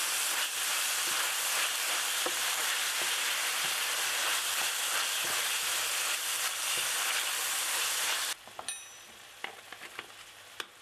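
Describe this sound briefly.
Minced meat sizzling in a frying pan, a steady loud sizzle with occasional stirring clicks.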